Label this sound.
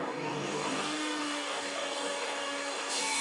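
table saw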